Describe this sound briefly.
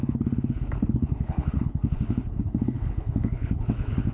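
Motorcycle engine running steadily while riding a rough dirt trail, with rattles and knocks as the bike goes over bumps.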